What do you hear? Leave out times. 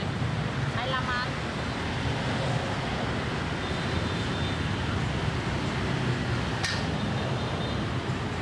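Steady city street traffic, motorbikes and cars passing close by.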